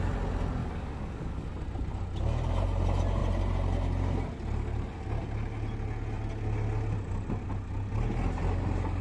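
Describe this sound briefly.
JCB 3DX backhoe loader's diesel engine running steadily as the machine works its front loader bucket.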